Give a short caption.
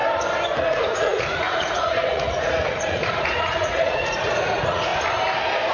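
Basketball bouncing on a hardwood gym floor during play, under continuous shouting and calling from players and the bench, echoing in a large gymnasium.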